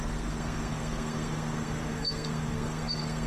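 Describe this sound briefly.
Radio-control car transmitter beeping as its button is pressed.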